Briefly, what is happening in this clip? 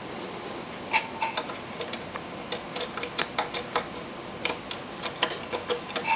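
Small metal clicks and rattles from hand work on a cuckoo clock's movement.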